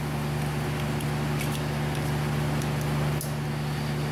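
A/C vacuum pump running with a steady, even hum as it pulls a vacuum on the truck's refrigerant system. A few faint clicks of a hand tool are heard over it.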